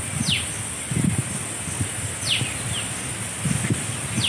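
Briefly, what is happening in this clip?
A steady high insect drone.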